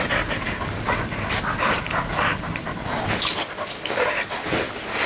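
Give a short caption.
Two dogs play-wrestling, panting in quick, irregular breaths.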